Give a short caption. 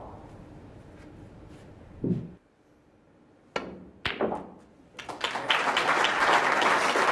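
Snooker balls clicking.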